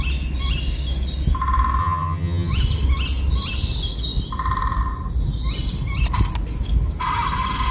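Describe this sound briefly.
Toy pickup truck's sound module playing recorded birdsong through its small speaker: a run of quick, high, falling chirps.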